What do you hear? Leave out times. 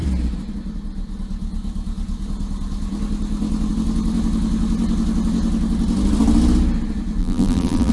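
Honda Civic's four-cylinder engine heard at the tailpipe, idling steadily and revved several times.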